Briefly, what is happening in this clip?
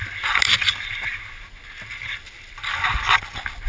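Leaves and twigs rustling and scraping against the camera and the inflatable kayak as it is pushed through overhanging brush, in spells.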